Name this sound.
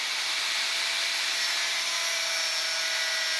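angle grinder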